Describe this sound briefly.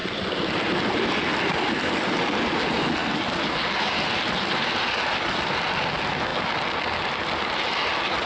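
Model trains running on the layout's track, a rattling clickety-clack of wheels over the rails.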